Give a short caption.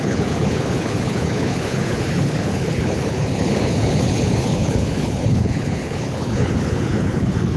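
Strong, high surf breaking against a concrete breakwater and rocks: a continuous rushing wash of water with no separate crashes standing out, and wind buffeting the microphone.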